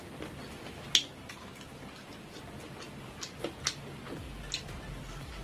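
A person eating fried chicken close to the microphone: scattered sharp mouth smacks and clicks while chewing, the loudest about a second in. A low steady hum runs underneath.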